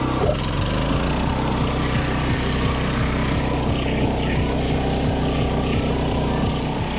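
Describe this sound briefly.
Crawler hammer knife mower running steadily while cutting grass.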